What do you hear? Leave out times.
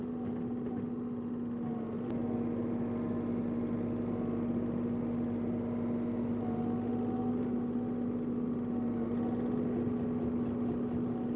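Compact diesel tractor engine (John Deere 3046R) running steadily at constant throttle while pushing snow with the loader bucket, a continuous drone at one unchanging pitch.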